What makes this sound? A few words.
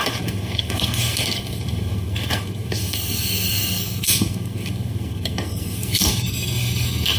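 lighter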